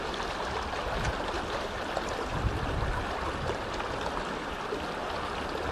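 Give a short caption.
A shallow salmon river rushing and gurgling over stones in a riffle, a steady noise.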